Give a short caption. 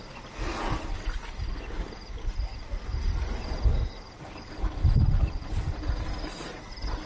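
Crickets chirping in a steady, evenly pulsing series at night.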